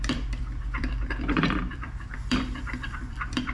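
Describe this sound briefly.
A stir stick clicking and tapping against the sides of a glass measuring cup while brown colorant is stirred into liquid soft-plastic bait mix.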